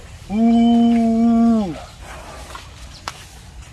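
Asian elephant calf calling: one loud, steady, pitched call lasting about a second and a half, dipping in pitch as it ends.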